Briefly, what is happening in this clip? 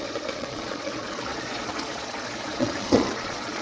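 Chicken curry simmering in an aluminium kadai on a gas burner, a steady low bubbling hiss.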